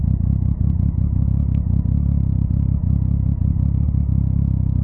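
Motorcycle engines idling at a standstill: a steady, low, rapidly pulsing rumble.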